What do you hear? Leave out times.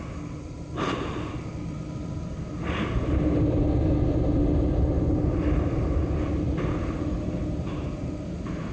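Low rumbling drone with a steady hum running through it, an ambient sound-art soundscape.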